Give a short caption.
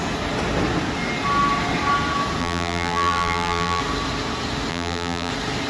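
Osaka Monorail train departing a station with platform screen doors.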